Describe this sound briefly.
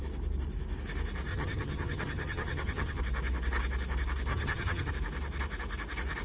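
Graphite pencil shading on paper.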